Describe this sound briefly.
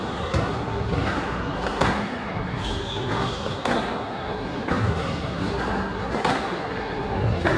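Squash rally.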